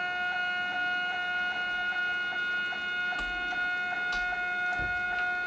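Stepper motor of an Arduino-controlled model railroad traverser driving its ball screw, a steady whine with several even overtones, as the deck travels back to its home position. A few faint clicks and low knocks come about halfway through.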